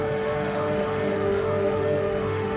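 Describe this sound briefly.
Steady machine hum of several fixed tones from electric motors and compressors running in an industrial plant room.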